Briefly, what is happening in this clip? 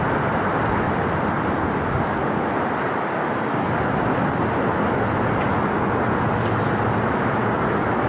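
Steady, distant jet roar of an Airbus A330 climbing away after takeoff, mixed with wind noise.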